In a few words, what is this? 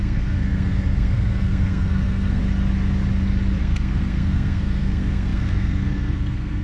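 wood-processing machine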